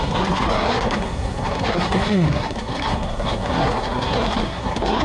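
Strong wind buffeting an ice-fishing tent, the fabric rustling and flapping irregularly, with a short falling voice-like sound about two seconds in.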